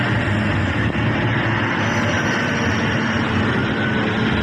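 Komatsu mining haul truck driving slowly, its large diesel engine running steadily with a deep hum. A faint high whine rides over it from about two seconds in.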